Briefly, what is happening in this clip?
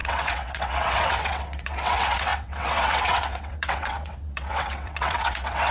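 Hello Kitty remote-control toy car's small electric motor and plastic gears whirring in short stop-start bursts as it is driven about.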